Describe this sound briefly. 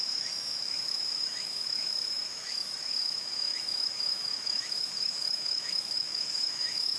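Insects singing.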